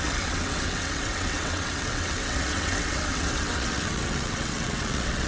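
Motorcycle engine running steadily at low speed, heard from the rider's seat as a low rumble with an even hiss of wind and tyre noise over it.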